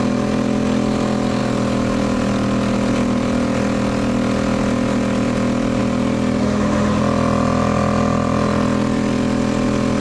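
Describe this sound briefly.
Suzuki 2.5 hp outboard motor on a 20-foot boat running steadily under way at a constant speed.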